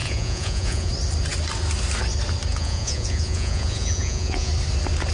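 Steady high-pitched drone of forest insects, with scattered light rustles and clicks in the leaf litter and a steady low rumble underneath. A few brief high chirps come near the start and again about four seconds in.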